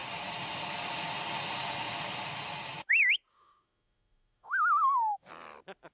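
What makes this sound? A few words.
macaw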